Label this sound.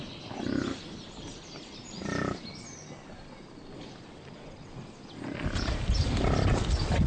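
water buffalo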